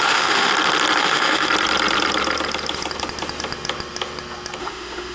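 Hand-built vertical solenoid engine running down: its rapid, even clicking of piston and microswitch slows and fades over several seconds until it has almost stopped near the end.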